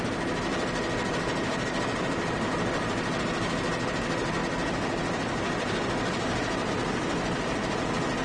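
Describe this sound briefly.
Helicopter in steady forward flight, heard from the front seat with the door off: a loud, even rush of wind and rotor and engine noise, with a steady high whine running through it.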